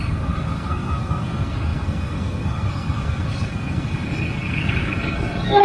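Passenger train running along the track with a steady low rumble. About five and a half seconds in, a diesel locomotive's horn sounds suddenly and loudly, held past the end.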